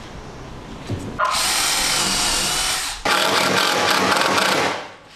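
Power drill running in two bursts of a little under two seconds each, starting about one and a half seconds in, boring pre-drilled holes in a wooden board.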